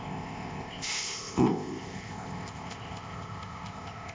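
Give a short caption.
Putzmeister M 42-4 truck-mounted concrete pump running steadily.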